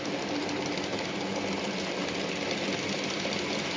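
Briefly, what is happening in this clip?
N-scale model freight train running on the layout: the small motor's running noise with fast, fine clicking of the wheels on the track.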